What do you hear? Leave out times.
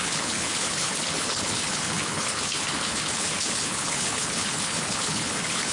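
Steady rain, quiet: an even hiss with faint scattered drop ticks, the rain-sounds bed of a sleep-story recording.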